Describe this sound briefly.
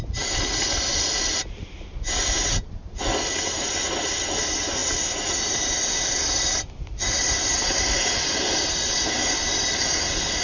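Compressed-air blow gun hissing in repeated blasts into the open spark plug holes of an Audi 3.0T V6, blowing leftover B-12 and loosened carbon out of the cylinders after a piston soak. The blasts come in many stretches of varying length with short pauses.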